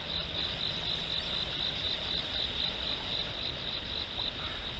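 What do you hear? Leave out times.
Insects trilling steadily in a fast, even pulse.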